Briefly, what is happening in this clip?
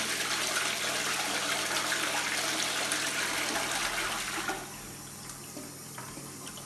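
A 1970s Twyfords Classic lever-flush cistern flushing.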